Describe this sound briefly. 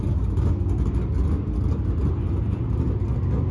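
Dirt late model race cars running laps on a dirt oval, their engines revving up and down as they go around.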